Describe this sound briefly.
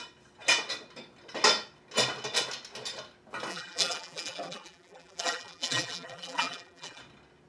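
Steel bolts, nuts and washers clinking and rattling against the aluminium rails of a chainsaw mill frame as it is put together by hand.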